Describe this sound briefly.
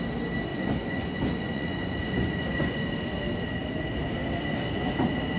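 Long Island Rail Road M7 electric multiple-unit train moving past at close range, a low rumble of wheels on rail under a two-tone electric whine.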